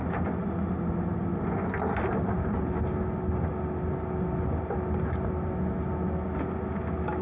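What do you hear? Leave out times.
Tata Hitachi tracked excavator's diesel engine running steadily under load while its bucket digs and scrapes at rock, with scattered knocks and clanks of stone and steel.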